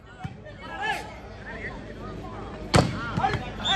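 A volleyball being struck during a rally: a few sharp hits, the loudest about three seconds in, with short shouts from players and crowd between them.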